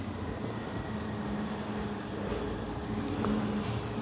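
Steady low background rumble and hum with no speech, with a faint low tone that comes and goes.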